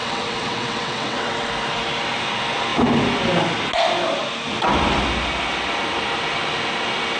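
Cleated belt conveyor running with a steady mechanical hum. About two and a half seconds in come three sharp knocks roughly a second apart, each with a short ringing tail; these are the loudest sounds.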